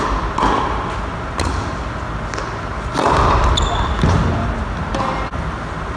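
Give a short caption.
A tennis ball bounced a few times on an indoor hard court before a serve.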